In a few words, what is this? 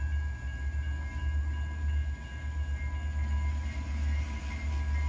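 freight train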